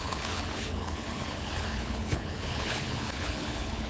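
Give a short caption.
Plastic cling film being pulled off a roll and stretched around hard-shell suitcases.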